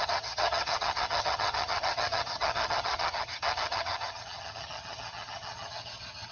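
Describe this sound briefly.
Spirit box sweeping through radio frequencies.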